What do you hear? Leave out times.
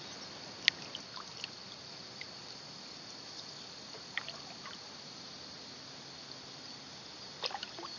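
Kayak paddling: water dripping and splashing off the paddle in a few scattered clusters.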